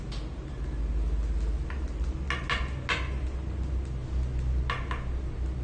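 A few light clicks and clinks, like small hard objects tapped or set down on a desk, a couple of them close together about two and a half seconds in, over a steady low rumble.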